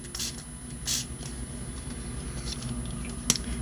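Two short hisses of a craft-ink pump spray bottle misting onto paper, followed by a single sharp click near the end.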